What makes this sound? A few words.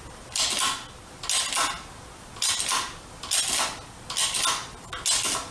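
hydraulic jack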